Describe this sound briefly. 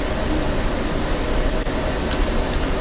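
Computer mouse clicking, about a dozen single clicks spaced unevenly, over a faint steady background hum.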